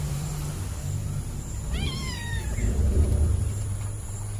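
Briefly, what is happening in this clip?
Domestic cat meowing.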